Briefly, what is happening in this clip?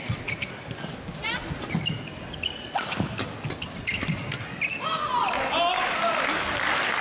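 Badminton rally.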